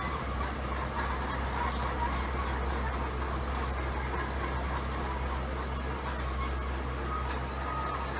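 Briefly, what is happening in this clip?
Heavy diesel earthmoving machinery running steadily with a deep low rumble.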